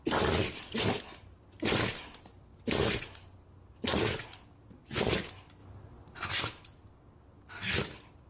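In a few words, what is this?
dog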